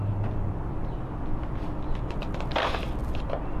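A corded electric drill's motor hums low and cuts out about a second in, followed by a steady rushing noise and light clicks as it is handled, with a short louder burst near the end. The drill is overheating and smoking at its damaged cord.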